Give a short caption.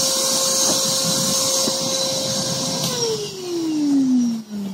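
Shop-vac-style electric blower running with a steady whine and hiss.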